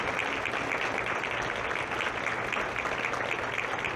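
Large audience applauding steadily, a dense sustained clapping that marks the end of a talk.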